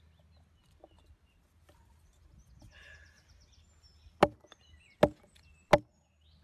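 Camp axe chopping into a short round of hard seasoned wood: four sharp blows about three quarters of a second apart, starting about four and a half seconds in.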